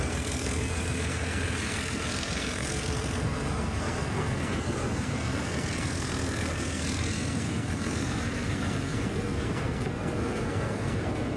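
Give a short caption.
Freight train of container and box wagons rolling over a level crossing, with steady wheel-on-rail noise.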